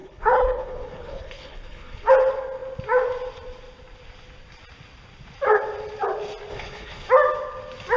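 Bear-hunting hounds baying, a string of about eight drawn-out bays at uneven intervals.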